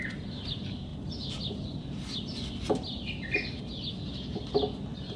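Small birds chirping over and over in quick, short calls, with a few louder short low sounds about three and five seconds in.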